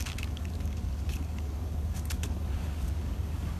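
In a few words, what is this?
tissue paper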